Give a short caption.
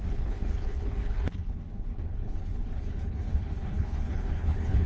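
Steady low rumble of a moving train.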